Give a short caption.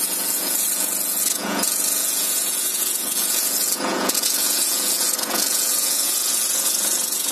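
Wood lathe running with a hand-held turning tool cutting into a spinning log blank: a loud, steady hissing scrape over the motor's hum, with a few sharp knocks.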